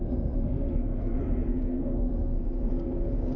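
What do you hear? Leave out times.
Steady rumble of wheels rolling over an asphalt path, with a steady hum over it.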